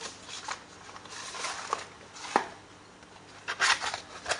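Cardboard box and its packing insert being handled: light rustling and a few soft taps, then a quick run of sharper scrapes and knocks near the end as the insert is lifted out.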